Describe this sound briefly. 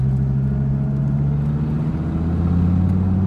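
Dodge Viper's V10 engine heard from inside the car at speed on a track, its pitch rising and falling as the driver accelerates, shifts and brakes.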